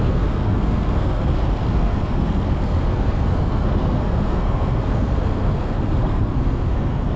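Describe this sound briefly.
A car driving at a steady speed.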